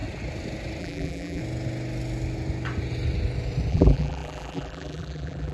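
An engine running steadily nearby, a low hum that swells after about a second and fades after about four seconds. Wind buffets the microphone, loudest in one gust about four seconds in.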